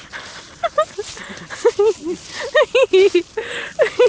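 High-pitched laughter in short bursts of giggles, growing busier in the second half.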